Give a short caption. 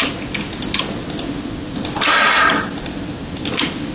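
Scattered soft clicks of a computer mouse and keyboard as faces are selected in the modelling program.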